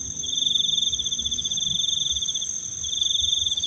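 Night insects calling: a rapidly pulsed high trill in repeated phrases of about a second or more, broken by short gaps, over a second steady, higher-pitched continuous insect whine.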